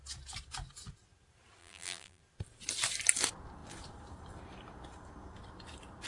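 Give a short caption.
Mostly near silence, with faint scattered rustles and crackles of gloved hands handling bananas and banana pieces.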